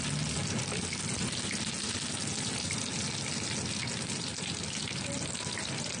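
Oil sizzling steadily in a grill pan as mutton-mince chapli kababs shallow-fry, with many small crackles and pops.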